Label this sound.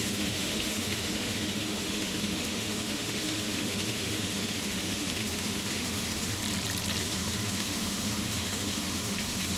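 frying pan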